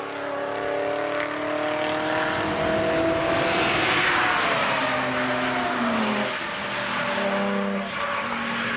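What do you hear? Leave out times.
BMW cars driven hard past the microphone one after another, their engines revving: the engine note falls and rises several times as they brake, shift and accelerate.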